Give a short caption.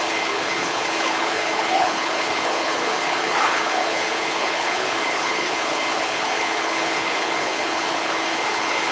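Indistinct voices in the background over a steady mechanical hum with a faint constant high whine.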